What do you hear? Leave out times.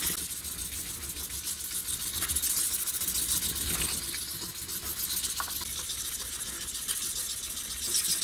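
Sandpaper on a wooden stick rubbed rapidly back and forth over the steel of a pair of pliers by hand, a steady scratchy sanding sound that stops briefly a few times.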